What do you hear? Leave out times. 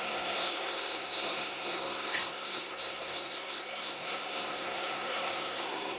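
Steel-workshop power-tool noise: an electric motor with a high whine runs under rasping, scraping strokes.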